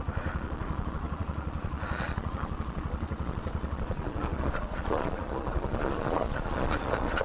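Motorcycle engine running with an even, rapid low beat as the bike rolls over a rough rocky trail, with scattered knocks and rattles from about four and a half seconds in.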